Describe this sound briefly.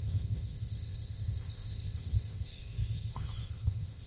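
Insects droning in one steady, unbroken high-pitched tone, over a low rumble.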